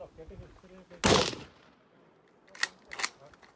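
A single loud rifle shot in .308 Winchester from a Troy PAR pump-action rifle about a second in, with a brief fading tail. Two shorter, sharp clicks follow about a second and a half later, less than half a second apart.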